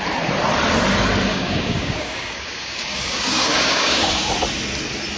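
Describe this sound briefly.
Road traffic.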